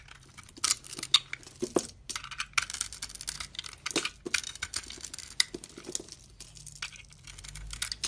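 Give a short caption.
Snap-off utility-knife blade scraping and carving a bar of soap, its hard glittery coating crackling and flaking off under the blade. Many quick crisp strokes follow one another, with a couple of brief pauses.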